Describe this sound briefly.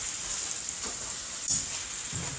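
Hot oil sizzling faintly in a small frying pan as gimmari (seaweed-wrapped glass-noodle rolls) deep-fry.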